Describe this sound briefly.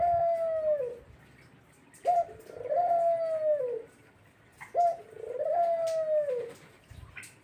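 A collared dove cooing.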